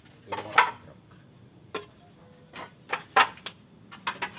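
Clay roof tiles clacking and knocking against each other as they are handled, in a handful of short, sharp clacks, the loudest about a second in and another about three and a half seconds in.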